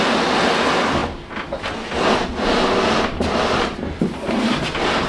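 A fridge being pushed and slid across a tiled floor into a tight cabinet opening, scraping in two long pushes, then rubbing more faintly in shorter shoves.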